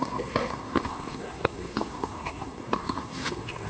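Tennis racket striking the ball on a serve near the end, a single sharp hit, over faint scattered clicks and distant voices on the court.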